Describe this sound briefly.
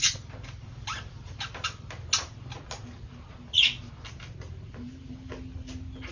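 Fischer's lovebirds giving short, shrill chirps at irregular intervals, some in quick pairs, over a steady low rumble.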